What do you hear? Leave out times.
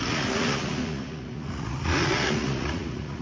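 Grave Digger monster truck's supercharged, methanol-burning V8 revving up and down over and over, its pitch rising and falling as the truck jumps and manoeuvres.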